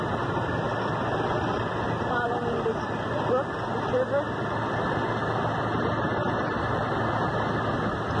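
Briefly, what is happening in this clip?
Steady road and engine noise heard inside the cab of a moving motorhome, with a low, even hum underneath.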